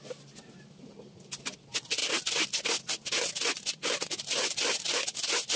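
Quick back-and-forth rubbing on the tube of a homemade tin-can cannon, about five strokes a second, starting about one and a half seconds in.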